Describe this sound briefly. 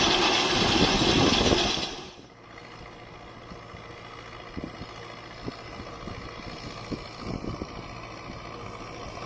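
Massey Ferguson 4299 tractor pulling a John Deere 592 round baler through alfalfa, its engine and the baler running loud and close.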